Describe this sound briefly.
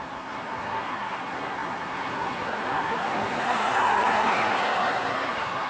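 John Deere combine harvester with a stripper header working through standing grass seed.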